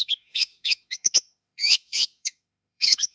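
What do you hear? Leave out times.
Long-tailed shrike (cendet) singing.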